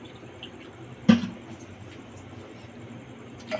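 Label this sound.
pouring water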